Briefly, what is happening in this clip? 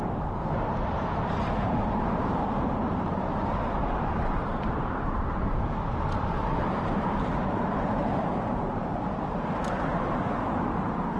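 Steady rushing road and traffic noise heard from a moving bicycle on city streets.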